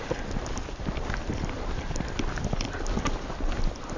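Footsteps of people walking on a gravelly road edge: a quick, irregular run of small scuffing steps.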